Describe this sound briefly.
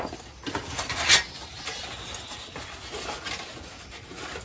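Cloth zip bag rustling as a flat-folded stainless-steel camp stove is slid into it, with a few light knocks of the metal.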